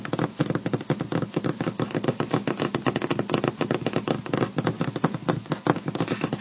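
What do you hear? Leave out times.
Fingernails and fingertips tapping rapidly on a hard tabletop in fast, rolling runs of taps.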